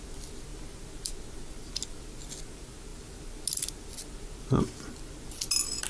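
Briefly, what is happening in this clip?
Small metallic clicks and light scrapes of steel tweezers working inside an aluminum lock-cylinder housing to pull out a driver pin.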